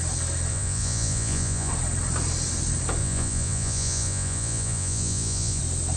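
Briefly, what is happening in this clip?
Chorus of insects.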